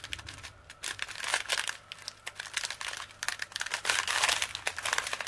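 Small clear plastic zip bag of pink diamond painting drills crinkling and crackling as it is turned and squeezed in the hands.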